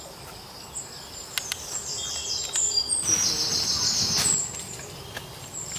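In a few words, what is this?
bird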